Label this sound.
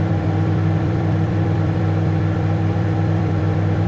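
hum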